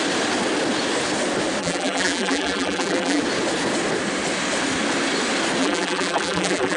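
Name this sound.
train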